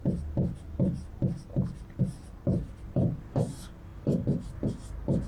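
Marker pen writing on a whiteboard: a quick string of short, faint strokes, about three a second, with a brief pause in the middle.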